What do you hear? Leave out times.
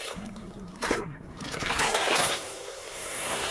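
Water splashing and dribbling as an archer fish spits jets of water: three sudden splashes.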